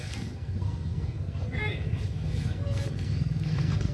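A steady low rumble, with one short call of a voice about two seconds in.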